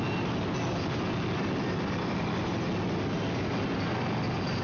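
Harley-Davidson V-twin motorcycle engine running steadily on the move, under a steady rush of wind and road noise.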